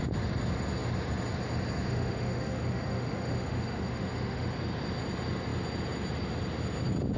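Diesel-electric locomotive idling in a rail yard, a steady low drone, with a brief louder burst of noise near the end.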